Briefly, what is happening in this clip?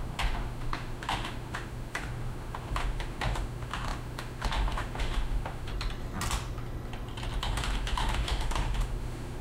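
Computer keyboard typing: quiet, irregular runs of keystrokes with short pauses between them.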